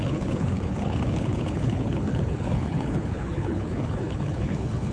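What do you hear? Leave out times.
Steady street ambience on a wet night: a continuous low rumble with an even hiss over it, with no distinct event standing out.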